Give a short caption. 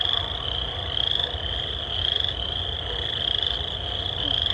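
Small animal calling.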